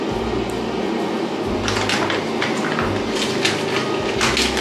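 Light clicks, knocks and rustles of kitchen items being handled at the counter as plain flour is weighed out from its packet, over a steady low hum. The knocks start about one and a half seconds in and come several times.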